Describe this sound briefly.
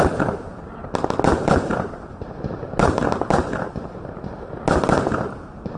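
Tai Pan Rampage 150-shot firework cake firing its shots.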